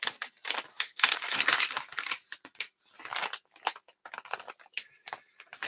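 Plastic soft-bait package crinkling and rustling as it is handled, in an irregular run of crackles that is densest between about one and two and a half seconds in, then scattered ticks.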